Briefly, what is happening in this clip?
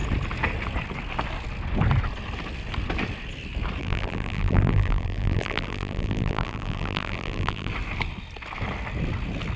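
Mountain bike descending a dirt and gravel trail: knobby tyres rolling and crunching over loose ground, with wind rushing over the microphone and a steady low rumble.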